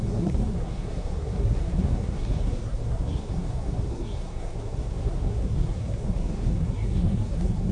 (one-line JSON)
{"title": "Unnamed Road, Black lake - Blak lake", "date": "2019-06-10 13:11:00", "description": "very quiet ambience at the Black lake. (roland r-07)", "latitude": "54.72", "longitude": "17.66", "timezone": "GMT+1"}